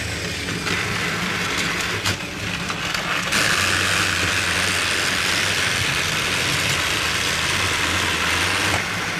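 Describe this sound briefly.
Battery-powered TrackMaster toy engines running on plastic track, their small motors and gears whirring and rattling steadily.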